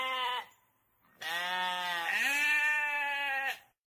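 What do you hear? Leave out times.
Sheep bleating again and again.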